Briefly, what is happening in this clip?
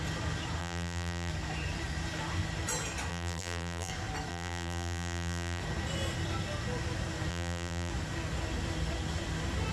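Steady low rumble and indistinct voices of a street-food stall, with a few sharp metal clinks of a ladle and spatula against the iron dosa griddle.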